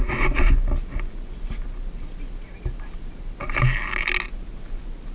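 Rustling and bumping handling noise from an action camera on a pole carried by a walking hiker, over a low steady rumble, with two louder bursts, one near the start and one about three and a half seconds in as the pole swings.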